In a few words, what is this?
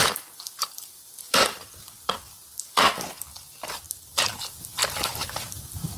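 chopping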